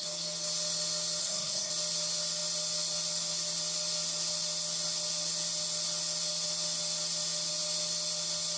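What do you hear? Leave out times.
Small CNC mill's high-speed spindle running with a steady, high-pitched whine while engraving graduation lines into an aluminium lathe dial.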